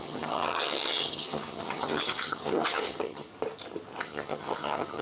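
A person slurping a mouthful of Samyang spicy instant noodles, one long slurp about a second in, then chewing with many short wet smacks and clicks.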